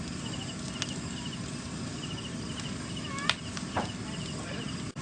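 Open fire under grilling giant freshwater prawns in a metal drum, crackling with a few sharp pops. Insects chirp in a faint, regular pulsing rhythm behind it.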